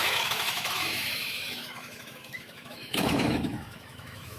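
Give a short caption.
A motorcycle passing close by.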